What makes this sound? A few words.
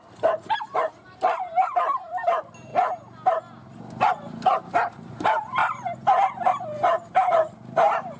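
dog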